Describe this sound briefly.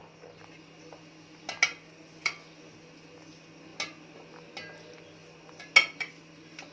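A metal spoon clinking and tapping against a glass bowl and a metal tray as chocolate-coated biscuit pieces are spooned across, about ten separate sharp clinks at uneven intervals.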